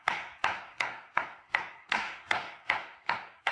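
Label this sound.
knife chopping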